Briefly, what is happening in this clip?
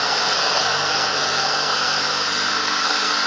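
Aerobatic biplane's engine and propeller running under heavy wind rush, heard from the cockpit, the sound swelling and easing as the plane rolls and loops.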